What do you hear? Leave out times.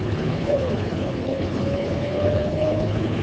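Scania K230UB city bus heard from inside the cabin, its engine and driveline pulling away and getting louder. A whine climbs in pitch several times as the bus gathers speed.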